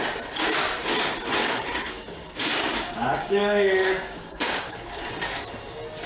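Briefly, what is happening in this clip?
Metal hand tools clinking and clattering in a toolbox as it is rummaged for a wrench: a string of sharp, irregular knocks and rattles.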